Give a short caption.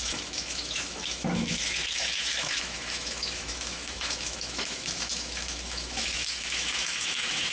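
Meat patties and eggs sizzling and crackling in an oiled non-stick frying pan.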